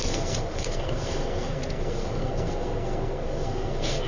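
A stack of glossy Panini Prizm football trading cards being flipped through by hand: soft, scattered clicks and slides of card against card.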